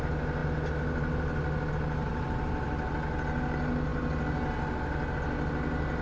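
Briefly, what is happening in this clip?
John Deere 6620 combine running at low revs, heard from inside the cab as a steady, even engine and machinery hum that is quiet for a combine. The main drive shaft's bad bearing, which had caused excess noise in the cab, has just been replaced.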